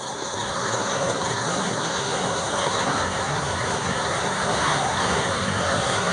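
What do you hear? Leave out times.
Street traffic in heavy rain: vehicle engines running and tyres passing through standing water on the wet road, over a steady noise of falling rain.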